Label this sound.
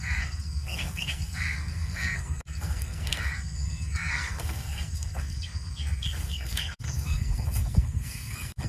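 bird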